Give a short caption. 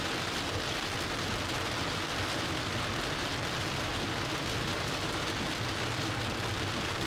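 Heavy typhoon rain pelting the car's windshield and roof, heard from inside the moving car, a dense steady hiss with wiper blades sweeping the wet glass.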